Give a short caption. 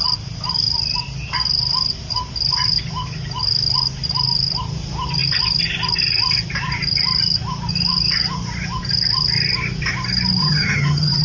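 White-breasted waterhen calls: harsh, croaking 'wak' notes in several bouts.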